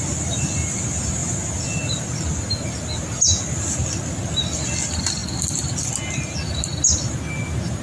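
Outdoor ambience of a steady high insect trill, with two short falling bird chirps standing out, one about three and a half seconds in and another near seven seconds, and a few faint ticks between them.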